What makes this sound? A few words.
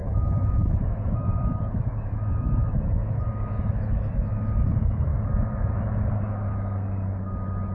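truck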